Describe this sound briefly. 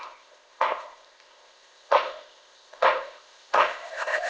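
A cleaver chopping on a wooden cutting board.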